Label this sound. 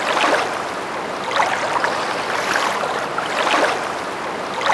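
water noise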